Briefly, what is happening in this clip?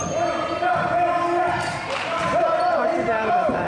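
Basketball dribbled on a gym's hardwood floor, the bounces echoing in a large hall, under steady spectator voices and chatter.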